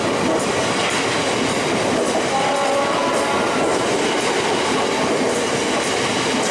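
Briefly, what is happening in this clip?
Long rake of bogie oil tank wagons rolling past at speed, a loud steady rumble of wheels on rail with repeated clicks as the wheels cross rail joints.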